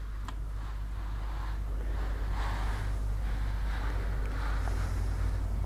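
Household iron pushed along a strip of cotton fabric on a padded pressing board: a soft swishing that swells and fades about once a second, over a steady low hum.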